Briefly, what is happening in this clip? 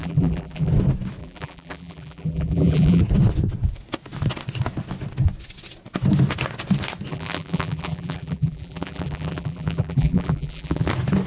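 Dried pasted gym chalk blocks being crushed and crumbled, a dense, irregular crisp crunching and crackling with a few louder snaps.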